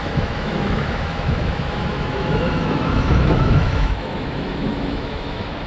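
Outdoor urban ambience: a low, uneven rumble, easing off a little about two-thirds of the way in.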